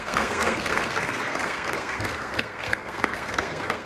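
Audience applauding, with many individual hand claps, starting just before and tapering off near the end.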